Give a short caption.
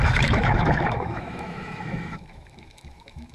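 Scuba regulator exhaust bubbling underwater as a diver breathes out.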